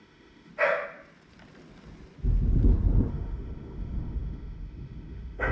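A dog barks once, then about two and a half seconds in a clap of thunder breaks and rumbles on. The dog barks again near the end, over the rumble.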